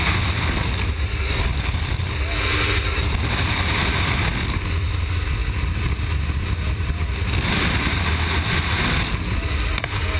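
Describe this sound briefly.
Steady drone of a jump plane's engine heard from inside the cabin, with wind rushing past the open door.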